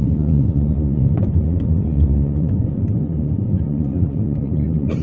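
Jet airliner cabin noise during the climb after takeoff: the engines and the air rushing past make a loud, steady low noise, heard from a window seat. A short sharp noise cuts through about five seconds in.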